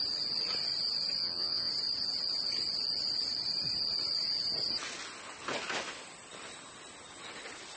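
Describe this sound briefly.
Forest insect chorus shrilling steadily in high continuous tones.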